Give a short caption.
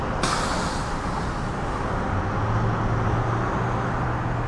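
City street traffic heard from a moving car: a steady wash of engine and tyre noise, with two short sharp hisses.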